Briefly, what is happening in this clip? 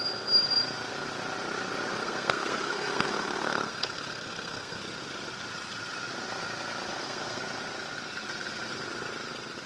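Yamaha Sniper 135's single-cylinder four-stroke engine running while riding in traffic, its pitch rising and falling with the throttle several times, over steady wind and road noise picked up on the moving bike.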